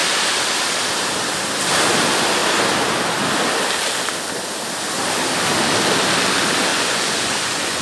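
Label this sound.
ocean waves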